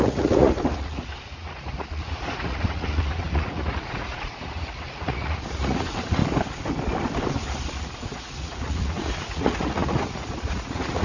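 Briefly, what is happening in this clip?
Strong gusty wind buffeting the microphone over a steady low rumble.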